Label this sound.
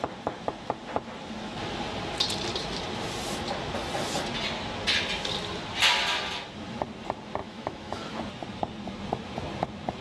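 knocking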